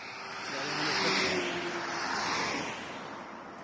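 A road vehicle passing close by, its engine and tyre noise swelling to a peak about a second in and then fading away.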